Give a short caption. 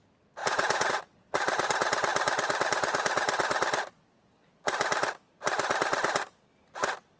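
Splatrball SRB400 gel blaster firing on full auto in bursts, a rapid string of shots from its electric gearbox, which is fitted with metal gears and a stiffer M90 spring. Several short bursts.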